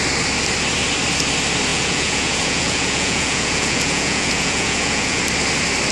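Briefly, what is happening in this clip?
Interior of a double-decker bus heard from the upper deck: a steady air-conditioning and engine hum while it stands.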